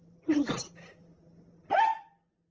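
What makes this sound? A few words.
dog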